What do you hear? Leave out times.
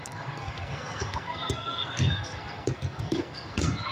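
Volleyball rally: a scattering of sharp thuds as the ball is hit.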